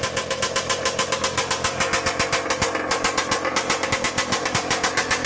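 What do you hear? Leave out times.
Yamaha motorcycle engine running through an aftermarket 'banana' tube-type exhaust pipe. It idles with a rapid, even pulse.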